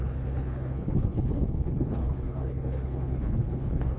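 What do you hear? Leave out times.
Boat's engine running with a steady low hum.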